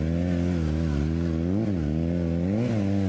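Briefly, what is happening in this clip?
Stunt sportbike engine held in a wheelie.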